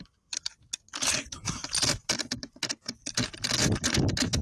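Handling noise from a rifle and its thermal scope being moved: a loud, irregular run of clicks, knocks and scrapes picked up close by the scope's built-in microphone.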